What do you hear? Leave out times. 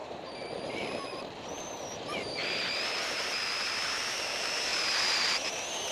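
Wind rushing and buffeting over the microphone during a motorless paraglider flight, surging in gusts.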